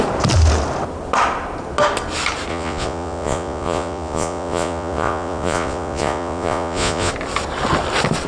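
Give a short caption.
Wood being handled at a winter camp.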